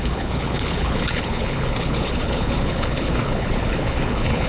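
Steady rumble of car and lorry engines idling in a stalled line of traffic, mixed with wind on the microphone; a single short click about a second in.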